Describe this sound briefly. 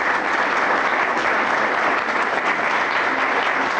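A group of people applauding steadily.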